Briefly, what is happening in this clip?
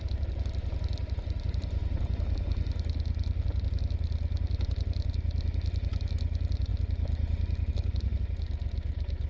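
Yamaha Super Ténéré's parallel-twin engine running steadily at low revs while the motorcycle rolls over a rough gravel track, with a constant patter of small ticks and clatter from the stones.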